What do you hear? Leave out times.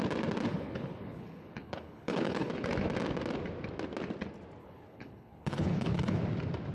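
Aerial fireworks display over water.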